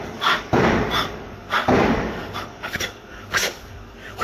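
A string of sudden, irregular noisy bangs, about half a dozen in a few seconds and each dying away quickly, the loudest about two seconds in. This is the noise that sounds like shooting.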